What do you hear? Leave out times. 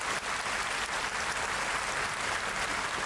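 Large concert audience applauding steadily.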